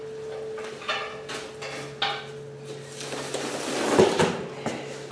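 Deer hide being pulled down off the carcass by hand: a few short ripping, scraping strokes, then a longer tearing pull about four seconds in. A steady faint hum runs underneath.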